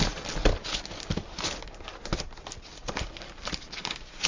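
Flexible ventilation ducting being worked onto the plastic outlet spigot of a positive input ventilation unit. Irregular rustling and crinkling of the duct, with scattered light knocks and taps against the plastic housing.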